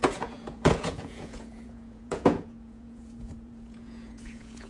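A few light knocks and taps of trading-card packs and their cardboard box being handled on a tabletop, in the first two and a half seconds. A faint steady hum sits under them.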